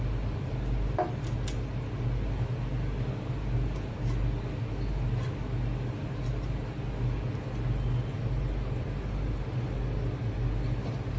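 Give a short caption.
A steady low hum.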